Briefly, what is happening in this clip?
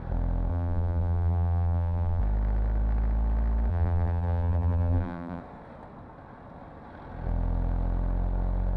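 Tata Altroz's 1.2-litre three-cylinder petrol engine pulling under throttle, loud and even-toned.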